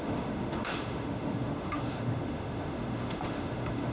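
One sharp click about a second in, then a few fainter ticks, as a poly-groove belt is worked onto an oil-free air compressor's flywheel, the flywheel turned by hand with a screwdriver held under the belt.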